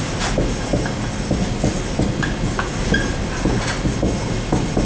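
Marker writing on a whiteboard: faint, irregular taps and strokes, about two or three a second, with a brief squeak about three seconds in.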